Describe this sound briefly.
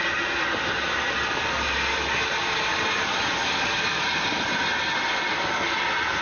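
Narrow-gauge NGG16 Garratt steam locomotive No. 143 standing in steam, with a steady hiss of steam escaping around its cylinders and running gear.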